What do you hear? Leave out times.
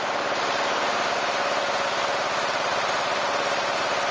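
Briggs & Stratton 12 HP I/C lawn-mower engine running steadily on a rich mixture.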